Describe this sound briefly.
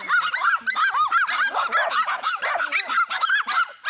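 A pack of dogs barking and yapping without pause at a cornered monitor lizard. Their short, high barks overlap into a dense chorus.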